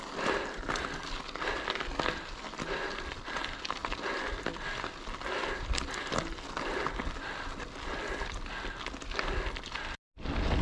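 Mountain bike rolling over a loose, stony track: a steady crunching crackle of tyres on gravel with many small clicks. The sound drops out for a moment near the end, then a low wind rumble comes in.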